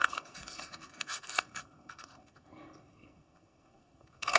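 A handheld plastic paper punch being worked on a cardstock strip: light paper rustles and small clicks, then a sharp double clack near the end.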